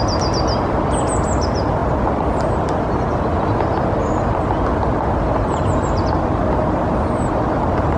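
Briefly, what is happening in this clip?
Male great spotted woodpecker chiselling into a pine trunk to dig out a nest cavity: scattered, irregular taps of the bill on wood. Under them runs a steady low background rumble, and small birds give short high chirps now and then.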